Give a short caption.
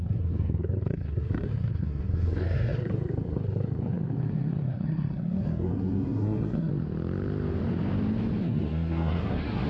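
Yamaha single-cylinder four-stroke off-road engine being ridden hard on a dirt trail. The revs climb and drop repeatedly through the gears, over a steady rush of wind and trail noise.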